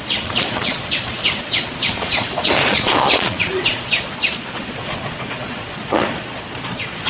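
A quick run of short, high chirps, each falling in pitch, about three a second. They break off for a couple of seconds and start again near the end. A sharp click about three and a half seconds in is the loudest sound, and a softer knock follows later.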